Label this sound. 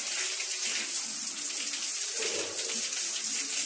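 shower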